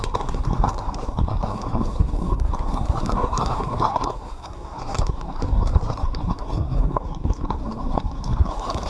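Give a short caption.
Mountain bike descending a rocky trail: tyres rumbling and clattering over stones and the bike rattling, with wind buffeting the microphone.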